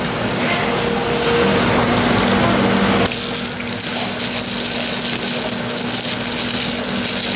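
Steady mechanical hum with a rushing noise from kitchen machinery; the sound changes abruptly about three seconds in, the low hum dropping and a higher crackle coming up.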